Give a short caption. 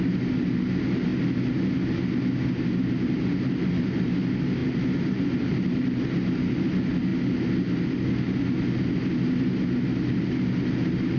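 Steady cabin noise of a Boeing 787-8 airliner taxiing, its GEnx-1B turbofans at low thrust: an even hum with several steady low tones.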